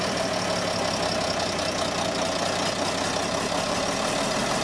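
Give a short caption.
International Harvester BTD20 crawler tractor's Rolls-Royce diesel engine running steadily at idle.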